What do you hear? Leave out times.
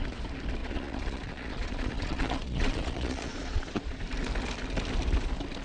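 Wind buffeting a GoPro's microphone as a mountain bike rolls over a rough dirt and rock trail, a steady heavy rumble with scattered sharp clicks and rattles from the bike.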